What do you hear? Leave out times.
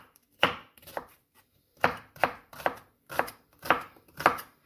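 Chef's knife slicing an onion into half-rings on a wooden cutting board: a quick series of crisp knocks of the blade on the board.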